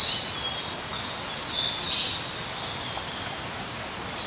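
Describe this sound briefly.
Siberian blue robin and other songbirds singing faintly.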